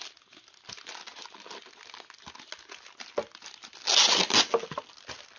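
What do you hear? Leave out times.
Clear plastic parts bags crinkling and a cardboard insert rustling as they are handled, in scattered bursts.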